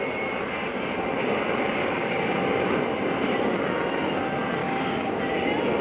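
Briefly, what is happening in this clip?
F/A-18 Hornet jet engine noise as the jets fly past: a loud, steady rushing sound that swells and eases slightly.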